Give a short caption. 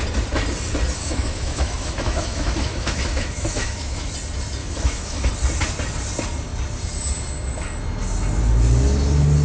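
High-side gondola cars of a freight train rolling past, wheels clicking over the rail joints with brief high flange squeals.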